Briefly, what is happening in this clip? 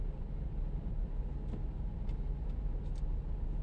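Car cabin noise while driving on wet pavement: a steady low rumble of engine and tyres, swelling briefly a few times, with a few faint ticks.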